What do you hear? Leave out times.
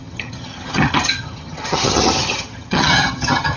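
Chopsticks and spoons clinking and knocking against ceramic bowls and plates during a meal: scattered light clicks.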